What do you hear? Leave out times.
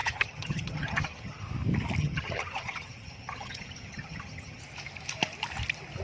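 Feet wading through shallow muddy water: irregular sloshing and swishing steps with small splashes.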